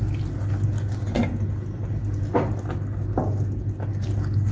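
Wooden spoon stirring shrimp in a cream sauce in an enamel pan: soft, wet stirring with a few light scrapes, over a faint steady low hum.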